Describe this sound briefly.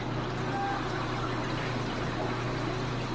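Reef aquarium's circulating water: a steady trickle and splash of water over a constant low pump hum.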